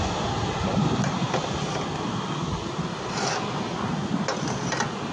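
Boeing 737-300 freighter's CFM56 turbofan engines running at taxi idle, a steady rushing hum, with a few short clicks about half a second in and twice near the end.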